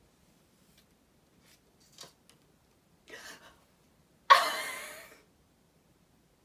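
A young woman gasps, then about a second later lets out a sudden loud, breathy cry of delight that fades within about a second, her excited reaction to pulling a trading card she wanted.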